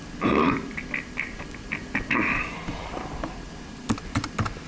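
Key clicks on a computer keyboard as a terminal command is typed: scattered soft taps, then a quick run of sharper clicks about four seconds in. Two short muffled noises come in the first half, the first of them the loudest sound here.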